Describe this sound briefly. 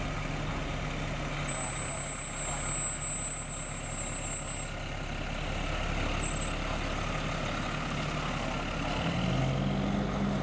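Fire ladder truck's Caterpillar C12 diesel engine idling.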